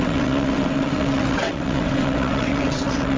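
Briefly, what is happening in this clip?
Orion transit bus engine and drivetrain running under way.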